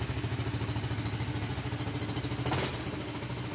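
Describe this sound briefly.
Yamaha 700cc automatic 4x4 ATV's single-cylinder four-stroke engine idling steadily, with about eight brief sharp bursts over its running.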